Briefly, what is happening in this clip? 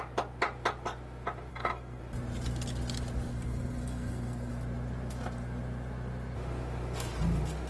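Engine-driven Lincoln welder-generator running steadily with a constant hum.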